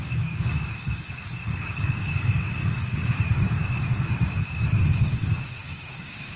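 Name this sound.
altar bell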